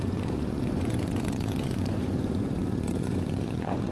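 Motorcycle engines running steadily at low road speed in a slow-moving group of bikes, the nearest being the rider's own Honda CBR500R parallel-twin.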